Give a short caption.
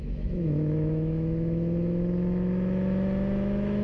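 Ford Shelby GT500's 5.4-litre V8 under hard acceleration at wide-open throttle, heard from inside the cabin. The engine note climbs steadily through the revs, and its pitch drops sharply at each of several gear changes.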